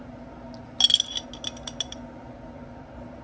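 A metal fork clinking against a glass jar: a quick cluster of bright, ringing clinks about half a second in, then a few lighter taps, over a low steady hum.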